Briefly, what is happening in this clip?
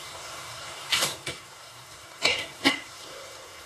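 Diced bell peppers and leafy greens frying in a pan, a steady sizzle, while a spoon stirs and scrapes them and knocks against the pan many times.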